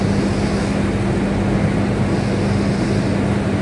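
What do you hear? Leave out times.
A steady low hum over constant background noise.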